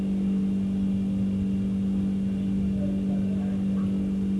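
A steady low hum at one even pitch, with fainter tones above it and no other sound.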